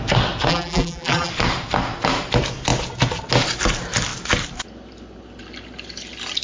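Masher pounding cooked sweet potatoes and shredded chicken in a stainless steel bowl: wet, squelching strikes with a sharp clank off the bowl, about three a second. The mashing stops abruptly about four and a half seconds in. After that comes a much quieter stretch with faint pouring of broth into the bowl.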